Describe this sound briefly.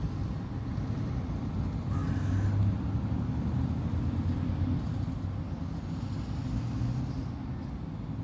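Steady low rumble of road traffic.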